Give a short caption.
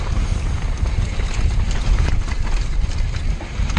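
Wind buffeting the microphone and tyres rolling over a dirt trail during a downhill mountain-bike descent, with scattered clicks and knocks of the bike rattling over bumps.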